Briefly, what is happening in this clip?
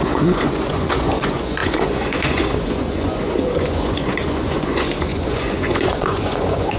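A bite into a soft peanut butter cookie with a fudge centre.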